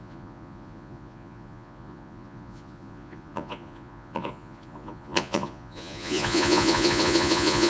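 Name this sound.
cordless drill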